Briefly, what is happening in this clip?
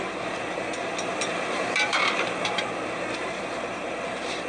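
Fishing boat's engine running steadily.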